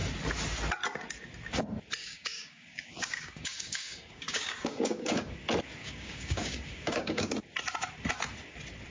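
Close-up handling sounds of small items being packed: irregular sharp clicks and taps of hard plastic, such as a claw clip and a clear plastic case, among soft rustling of a fleece pouch.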